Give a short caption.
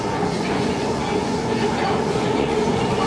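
SMRT C151 metro train running, heard from inside the carriage by the doors: a steady rolling rumble of wheels on rail.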